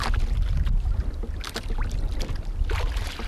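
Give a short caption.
Wind buffeting the microphone, with water sloshing and slapping against the hull and outrigger floats of a small outrigger boat. The sound rises and falls unevenly in gusts.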